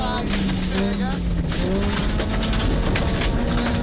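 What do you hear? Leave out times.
Rally car engine at high revs, heard from inside the cabin.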